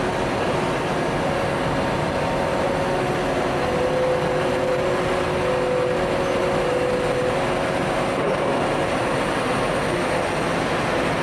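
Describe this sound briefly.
EP20 dual-system electric locomotive approaching with a passenger train.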